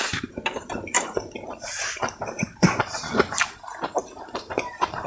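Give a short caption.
A metal spoon clinking and scraping against a steel plate many times, with noodles slurped and chewed in between.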